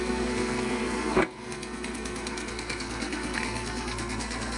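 Heavy-equipment engine running steadily under tree-removal work. Its sound changes abruptly about one and a half seconds in, after which a fast, even ticking rides on top of it.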